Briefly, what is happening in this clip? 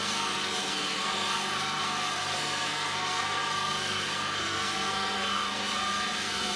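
Washdown hose jetting water onto a concrete floor, a steady rushing spray, over a steady machine hum made of several held tones.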